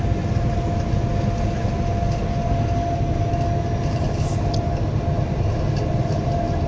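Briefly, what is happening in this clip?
Vehicle cabin noise while driving at road speed: steady low engine and tyre rumble with a thin, constant whine above it.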